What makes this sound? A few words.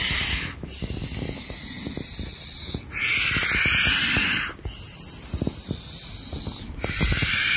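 snake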